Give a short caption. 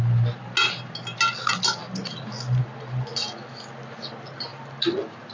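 Eating by hand: fingers mixing rice and dal on steel plates and mouths chewing, with scattered small clicks and clinks against the metal plates.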